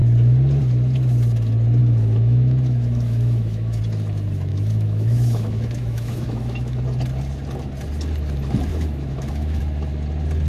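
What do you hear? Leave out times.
Car engine running at low speed, heard from inside the cabin while driving slowly over a rough, rocky dirt track; its low hum rises and falls a little, with scattered knocks and rattles from the bumps.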